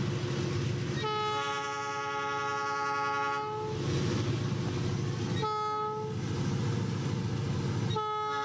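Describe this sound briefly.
Freight train's lead diesel locomotive sounding its air horn for a level crossing.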